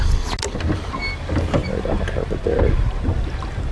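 A fishing reel being handled, with one sharp click about half a second in, over a steady low rumble.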